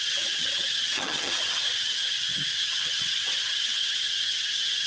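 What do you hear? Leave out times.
Steady, high-pitched drone of an insect chorus.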